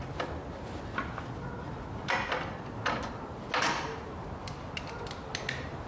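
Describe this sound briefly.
Ratchet wrench with a long extension clicking in short, irregular bursts as it tightens the loose battery hold-down bolt.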